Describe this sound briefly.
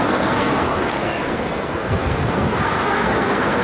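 Wind buffeting the microphone.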